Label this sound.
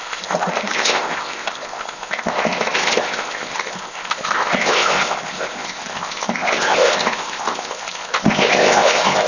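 canoe paddling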